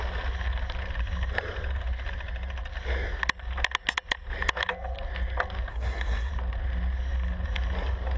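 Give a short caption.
Steady wind rumble buffeting the microphone of a vehicle-mounted camera riding along a road.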